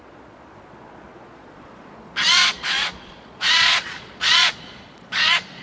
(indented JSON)
{
  "title": "Lac de Robertville, Belgique, Waimes, Belgique - Eurasian Jay near the lake",
  "date": "2022-01-06 16:00:00",
  "description": "Screaming and echoing.\nGeai des chênes\nGarrulus glandarius\nTech Note : Sony PCM-D100 internal microphones, wide position.",
  "latitude": "50.45",
  "longitude": "6.11",
  "altitude": "507",
  "timezone": "Europe/Brussels"
}